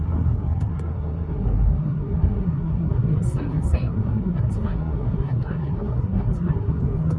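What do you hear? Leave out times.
Steady road and engine rumble inside a moving car's cabin.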